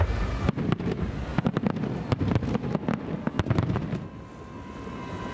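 Aerial fireworks shells bursting in a rapid series of sharp bangs for about three and a half seconds, with wind on the microphone before and after.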